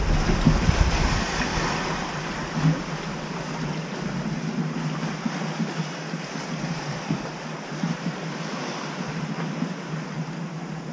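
Sea noise aboard a sailing yacht under way: a steady rushing of waves and water, with wind buffeting the microphone that dies away over the first second or two.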